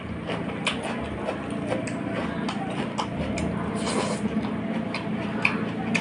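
Fingers squeezing and mixing watery curd rice in a steel bowl: soft wet squishes and many light clicks, over a steady low hum.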